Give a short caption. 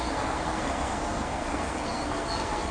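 Birds chirping and calling in short, scattered notes over a steady background noise outdoors. No thunder is heard.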